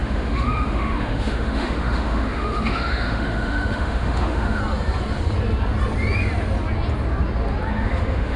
Binaural recording of Les Machines de l'île.
recorded with Soundman OKM + Sony D100
sound posted by Katarzyna Trzeciak